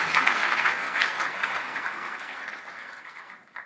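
Audience applauding at the close of a talk. The clapping fades steadily and stops shortly before the end.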